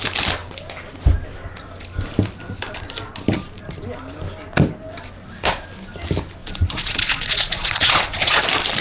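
Foil card-pack wrapper crinkling as it is handled and torn open: one burst of crinkling at the start and a longer one from about seven and a half seconds in, with a few light clicks of cards being handled on a table in between.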